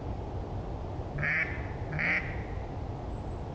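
Two short duck quacks, under a second apart, over a faint steady background hiss.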